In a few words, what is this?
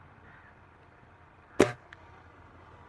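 air rifle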